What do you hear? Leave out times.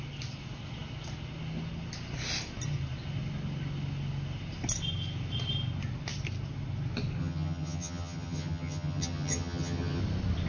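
Small metal nail instruments clicking and clinking now and then over a steady low hum.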